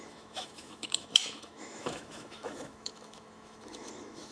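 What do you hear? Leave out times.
Fabric gear bags and hand tools being handled: scattered knocks, clinks and rustles.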